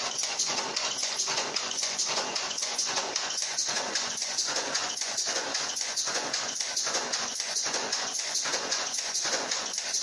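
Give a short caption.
Power press running a progressive die, stamping steel strip in a fast, steady run of repeated strokes.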